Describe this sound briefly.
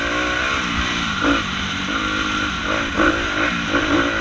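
A 2016 Honda CRF250R's single-cylinder four-stroke engine revving up and down with the throttle as the dirt bike is ridden hard over rough ground.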